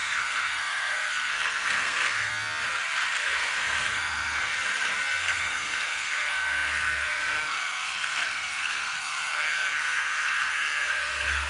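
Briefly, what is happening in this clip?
Small handheld electric shaver buzzing steadily as it is run over several days' stubble on the chin and neck.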